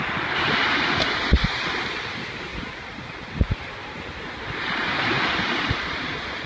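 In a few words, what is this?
ocean waves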